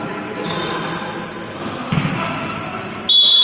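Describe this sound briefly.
Futsal ball and players' sneakers on a wooden indoor court: ball thuds and shoe squeaks on the floor.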